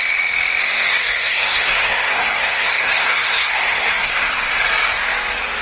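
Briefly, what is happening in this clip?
Corded reciprocating saw fitted with an Irwin blade, sawing through metal tubing clamped in a vise.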